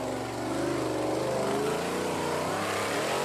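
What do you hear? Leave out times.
Rock-crawling buggy's engine revving hard as it climbs a rock-ledge hill, the revs rising and falling again and again.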